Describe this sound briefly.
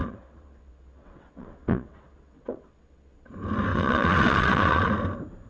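Model-train handling noise picked up by the camera strapped to a OO gauge coach as it is pushed along the track by finger.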